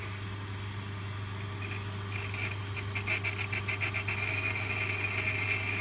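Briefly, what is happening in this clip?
Boxford Model A lathe running with a steady hum while a quarter-inch twist drill in the tailstock bores into hard stainless steel.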